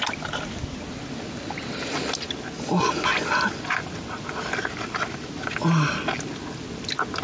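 Freshwater mussel shells clicking and clacking against each other as they are handled in shallow water, with light water splashing, and a few short exclamations from a man.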